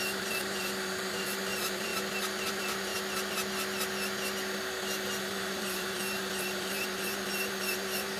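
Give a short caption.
Handheld electric nail drill running at a steady speed with a constant hum, its bit grinding old gel off a fingernail in short repeated passes for a fill-in removal.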